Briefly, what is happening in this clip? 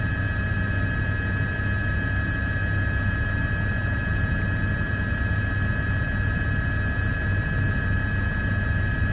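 Steady aircraft noise: a low rumble under several constant high whining tones, unchanging throughout.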